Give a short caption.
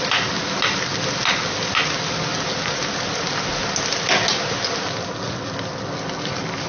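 Hamburg steak patties sizzling in oil in a non-stick frying pan.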